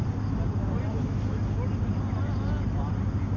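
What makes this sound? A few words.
hum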